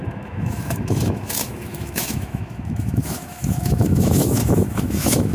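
Packing tape being ripped off and cardboard box flaps torn open by hand: rough scraping and crackling of cardboard, with several sharp tearing rips.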